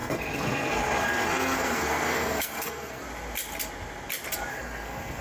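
Upholstery staple gun firing staples through fabric into a sofa frame: a run of sharp single clicks, most of them in the second half, over steady background noise.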